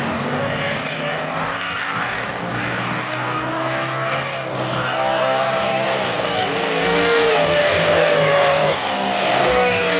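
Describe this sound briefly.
Unlimited displacement-class race boats with supercharged engines running at racing speed, a loud, continuous engine note.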